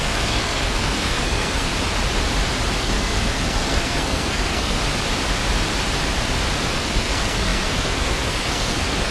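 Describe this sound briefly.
Stroudwater Falls, a low, wide river waterfall, running with a steady, even rush of falling water.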